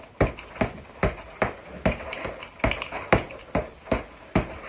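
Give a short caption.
Boxing gloves striking a floor-to-ceiling ball in quick combinations.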